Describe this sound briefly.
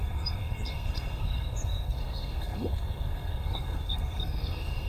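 Outdoor ambience.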